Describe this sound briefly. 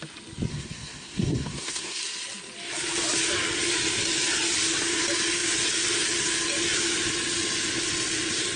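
Chopped tomatoes sizzling in a hot aluminium pressure-cooker pot, with a metal skimmer clicking and scraping against the bowl and pot as they are tipped in and stirred.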